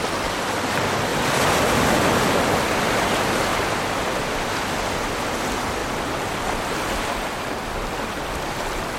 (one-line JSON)
{"title": "Dabaisha Diving Area, Lüdao Township - Diving Area", "date": "2014-10-30 14:56:00", "description": "Diving Area, sound of the waves\nZoom H6 +Rode NT4", "latitude": "22.64", "longitude": "121.49", "altitude": "3", "timezone": "Asia/Taipei"}